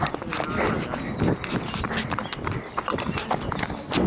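Footsteps on a dirt and gravel forest trail, heard as a run of irregular crunching steps, with a sharper knock about three seconds in.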